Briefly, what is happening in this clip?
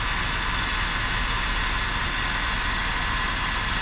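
Helicopter in cruise flight heard from inside the cabin: a steady low rumble of rotor and engine with a constant high whine over it.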